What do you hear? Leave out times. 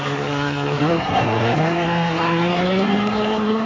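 Rally car engine revving hard.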